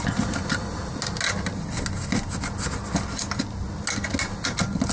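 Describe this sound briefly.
Scattered small clicks and taps of plastic parts and circuit board being handled as the keypad board of a Privileg 848 MD calculator is worked loose from its plastic case.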